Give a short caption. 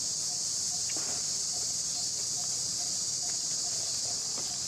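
A steady, high-pitched chorus of insects, with a faint fast-pulsing lower note and a few soft clicks.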